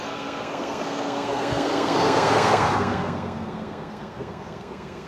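A road vehicle passing by at speed, its engine and tyre noise swelling to a peak about two and a half seconds in and fading away, the hum dropping slightly in pitch as it goes past.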